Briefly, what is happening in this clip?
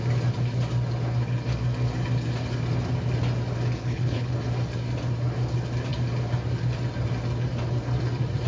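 1957 Blackstone 350 automatic washer running with a steady low motor hum and water sounds from the tub while the agitator is at rest.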